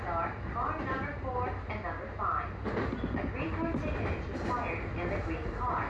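E235-1000 series electric train running, a steady low rumble heard from inside the train, under an automated English onboard announcement from the train's speakers.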